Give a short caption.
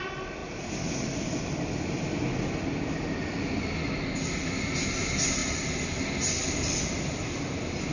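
A train at a station.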